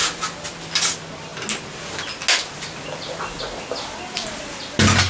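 Scattered clicks and knocks, a sharp one about two seconds in and a louder bump near the end, with faint bird calls in the background.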